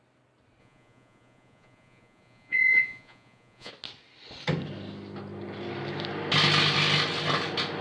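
Microwave oven starting up: a single short beep about two and a half seconds in, a couple of clicks, then a steady running hum from about four and a half seconds in. A louder rushing noise joins the hum about six and a half seconds in.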